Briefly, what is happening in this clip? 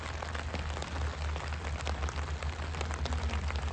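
Steady rain falling on a Coleman tent's rain fly.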